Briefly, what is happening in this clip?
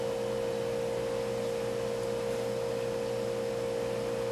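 Steady background hum: one unchanging mid-pitched tone with fainter steady tones above and below it.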